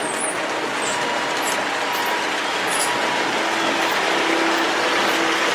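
Gauge 0 model trains rolling along the layout's track: a steady rushing rumble of metal wheels on rail, joined a little past halfway by a humming tone as a model electric locomotive passes close.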